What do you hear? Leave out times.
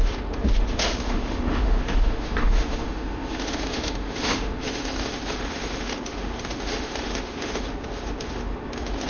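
Plastic packaging crinkling and rustling in irregular spells.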